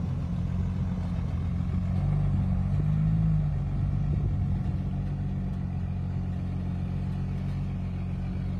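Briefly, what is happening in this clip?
Diesel engine of a ten-wheel dump truck running as it drives slowly over rough dirt, a steady low drone throughout.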